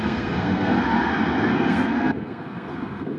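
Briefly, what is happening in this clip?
Airbus A320-family airliner's jet engines running at high power on the runway, a heavy roar that grows louder.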